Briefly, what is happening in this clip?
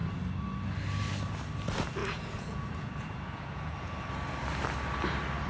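A car passing on the street.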